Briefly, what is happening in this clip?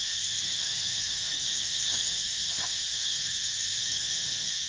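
Steady chorus of insects, high-pitched and unbroken throughout.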